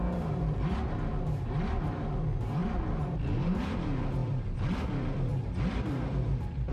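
6.0-litre LS V8 engine in a jet ski running and being revved by hand at the throttle, its note rising and falling about once a second.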